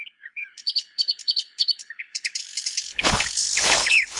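Small birds chirping and twittering in quick, short calls over a faint steady high tone. From about three seconds in, a loud rushing noise comes in under the birdsong.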